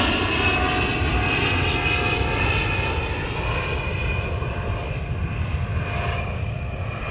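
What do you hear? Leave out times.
An aircraft passing overhead.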